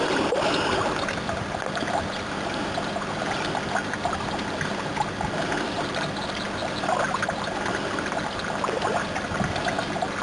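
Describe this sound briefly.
Water trickling and sloshing as a dog wades in a shallow garden pond.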